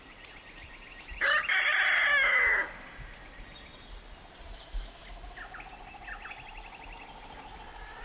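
A rooster crowing once, about a second in, for about a second and a half, its call falling in pitch at the end. Faint high trills come before and after it.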